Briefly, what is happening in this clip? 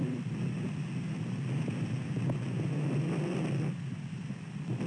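Wind buffeting the nest camera's microphone as a steady low rumble that rises and falls.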